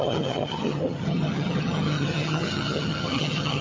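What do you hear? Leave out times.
JCB 3DX backhoe loader's diesel engine running steadily as the machine drives.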